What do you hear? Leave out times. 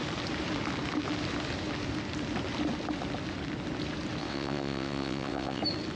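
Rain pattering, with clusters of close, sharp drop taps right at the microphone, over a steady low hum.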